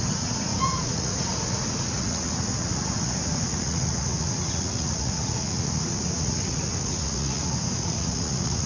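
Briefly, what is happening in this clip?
Outdoor ambience of a steady high-pitched hiss.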